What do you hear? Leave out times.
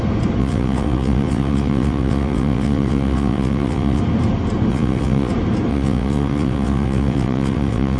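Plastic bag of shredded cheddar cheese crinkling in several spurts as it is handled and shaken over a pizza.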